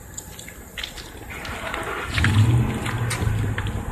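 Water splashing and trickling onto wet asphalt, starting about a second in, with a low steady hum joining about halfway through.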